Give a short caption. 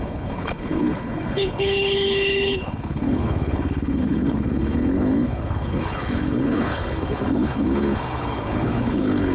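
Off-road dirt bike engine revving up and down again and again as the throttle is worked through a hare scramble course.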